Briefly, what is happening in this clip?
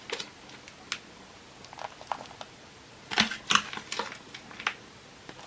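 A metal spoon scooping gritty potting soil from a plastic tray and tipping it into a plastic plant pot: irregular scrapes and clicks, with grit pattering in.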